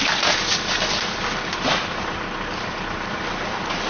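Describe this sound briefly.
A long-handled snow brush shoves packed snow across a car roof, making noisy scraping swishes.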